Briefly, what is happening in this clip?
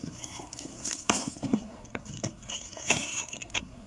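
A cardboard shipping box being torn open by hand: packing tape and cardboard ripping and crinkling in irregular bursts.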